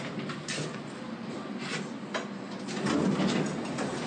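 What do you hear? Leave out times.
Kone elevator car's sliding doors moving at a floor stop.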